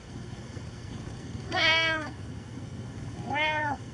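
Ginger-and-white domestic cat meowing twice, a longer meow about two seconds in and a shorter one near the end, each rising then falling in pitch.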